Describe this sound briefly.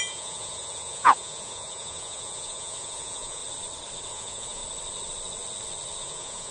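Evening outdoor ambience: insects trilling steadily in high, even bands. A few brief, high ringing notes sound over it.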